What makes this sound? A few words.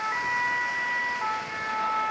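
siren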